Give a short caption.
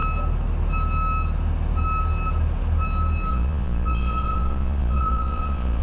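New Holland TC5.30 combine harvester reversing.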